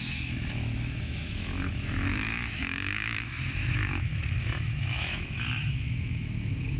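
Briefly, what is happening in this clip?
Several motocross dirt bike engines revving and running around a track.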